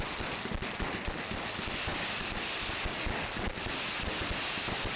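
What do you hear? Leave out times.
Aerial fireworks going off in quick succession: a dense stream of launching thuds, cracks and bangs.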